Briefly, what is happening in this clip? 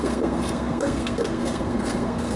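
A metal mesh kitchen strainer clinking and knocking several times as squeezed chile pulp is emptied out of it, over a steady low hum.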